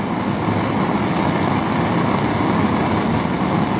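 Bunsen burner's blue gas flame burning with a steady low rush.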